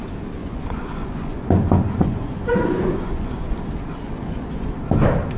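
Marker pen writing on a whiteboard: a run of short scratching strokes with a few sharper taps as words are written out.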